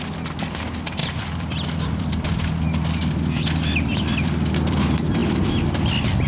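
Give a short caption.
A horse's hooves cantering through a waterlogged sand arena.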